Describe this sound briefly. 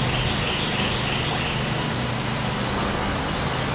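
Water sloshing and swishing around a person's legs as they wade slowly through knee-deep swamp water, over a steady low hum.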